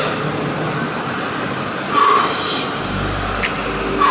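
A man breathing out hard twice, about two seconds apart, in time with repetitions of a crunch exercise.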